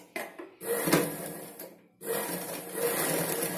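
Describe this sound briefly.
Domestic straight-stitch sewing machine stitching cotton-weight fabric.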